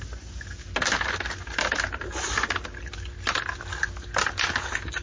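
Irregular light clicks and crunches, a few each second, from a raccoon and a baby skunk eating scattered seed and peanuts off a wooden deck.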